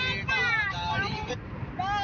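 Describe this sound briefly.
People's voices inside a moving car over a steady low rumble of road noise.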